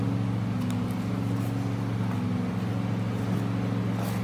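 A steady low machine hum made of several fixed tones, with a few faint light clicks.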